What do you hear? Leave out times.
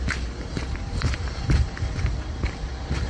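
Footsteps of a person walking across a tarmac road, a series of short scuffing steps over a low rumble.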